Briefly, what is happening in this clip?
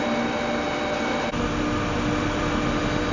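Potato handling machinery running steadily: the Brettmeister K6 potato transfer trailer's conveyors and air-separation blower.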